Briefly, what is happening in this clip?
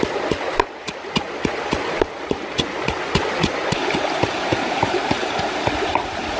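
Pestle pounding chillies and garlic in a wooden mortar.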